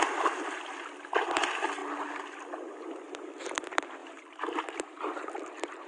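Water splashing and sloshing in uneven surges, with several sharp clicks or knocks.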